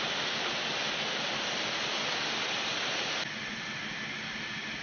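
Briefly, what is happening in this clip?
Railway hopper cars dumping crushed-stone ballast onto the track as the train rolls, a steady rushing hiss of pouring gravel.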